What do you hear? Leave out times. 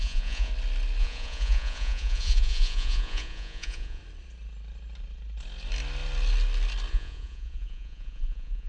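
Two-stroke gas stick edger idling with a throbbing, uneven beat.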